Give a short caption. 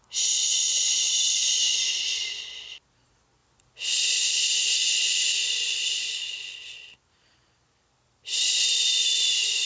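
A woman shushing, 'shhhh', to soothe a baby to sleep.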